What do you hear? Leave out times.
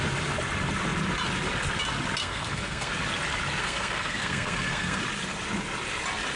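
Pre-boiled chicken drumsticks frying in hot oil in a pan over a wood fire: a steady sizzle with a few sharp pops scattered through it.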